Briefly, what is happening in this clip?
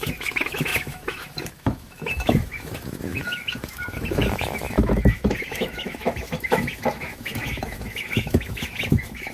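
Silver Appleyard, Welsh Harlequin and Rouen ducklings giving high-pitched peeping calls while they feed on mashed peas, with a dense run of clicks and rustling from their bills dabbling in the glass dish and the wood shavings.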